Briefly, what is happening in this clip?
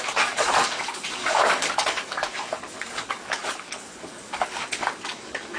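Cat pawing in a steel sink full of soapy dishwater.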